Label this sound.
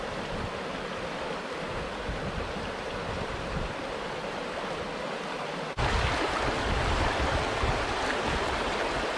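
river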